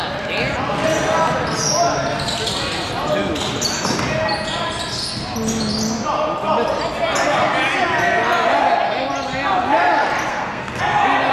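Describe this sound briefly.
Basketball bouncing on a hardwood gym floor during play, with many short knocks among the players' voices and calls in a large, reverberant gymnasium.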